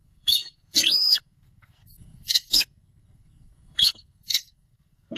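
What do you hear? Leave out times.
Buff-banded rail (weris / sintaran sawah) calling over and over, a lure-call recording.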